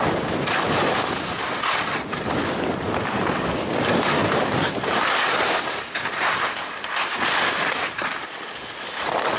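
Skis scraping and carving over thin early-season snow in a series of turns, a surge of hiss with each turn and the loudest about halfway through, with wind rushing over the microphone.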